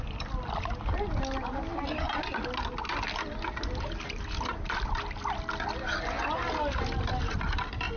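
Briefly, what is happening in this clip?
Water splashing and dribbling in a plastic basin as hands, a small plastic cup and a plastic bowl are dipped and wetted, in irregular short splashes. Voices talk in the background.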